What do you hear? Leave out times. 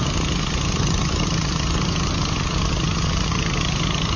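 Motorboat engine running steadily under way, with the wash of the boat's wake and a continuous hiss of water.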